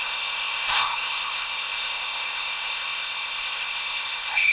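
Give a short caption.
Sound decoder of a model ČD class 151 electric locomotive playing through its small speaker.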